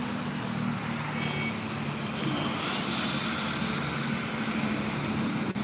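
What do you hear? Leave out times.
A steady low motor hum running on over background noise.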